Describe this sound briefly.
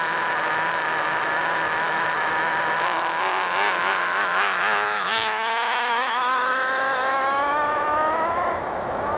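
Small two-stroke nitro glow engine of an HPI MT2 RC monster truck running at high revs, a steady high-pitched whine that wavers as the truck drives around.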